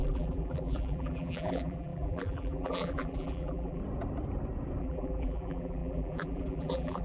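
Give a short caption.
Steady low road and engine rumble inside a moving car's cabin, with scattered sharp clicks and rattles.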